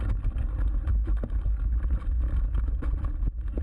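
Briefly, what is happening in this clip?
Mountain bike descending a rough dirt singletrack at speed, heard through a bike-mounted camera. A constant heavy wind rumble on the microphone runs under continuous rattling and knocking from the bike over the uneven trail.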